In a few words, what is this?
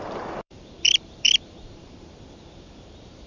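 birds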